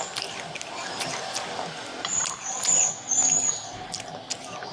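Dry crunching of baked terracotta clay: small crisp cracks and clicks as fragments are crushed, with a denser run of grating crunches in the middle.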